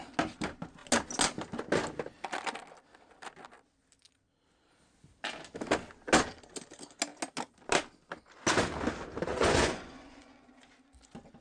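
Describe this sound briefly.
Handling noise on a workbench: knocks, clicks and rattles of metal RV furnace parts and a plastic parts organizer being moved and set down, in clusters with a quiet spell between them.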